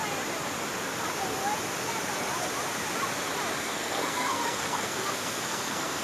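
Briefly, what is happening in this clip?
Steady rushing of a waterfall, an even noise that holds at one level throughout, with faint voices of people scattered over it.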